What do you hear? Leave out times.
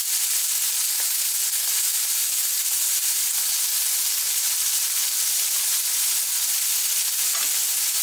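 Two venison burger patties frying in fat in a hot cast-iron skillet: a steady, even sizzle.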